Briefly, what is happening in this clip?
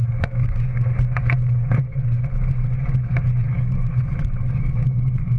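Steady low rumble of a dual-suspension mountain bike's rear tyre rolling over tarmac and concrete path, picked up through a camera mounted on the bike's rear, with scattered small knocks and rattles from bumps.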